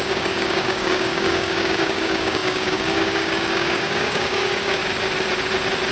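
FPV quadcopter's electric motors and propellers buzzing steadily in flight, heard through its onboard camera over a steady hiss. The pitch dips a little about one and a half seconds in and comes back up about four seconds in.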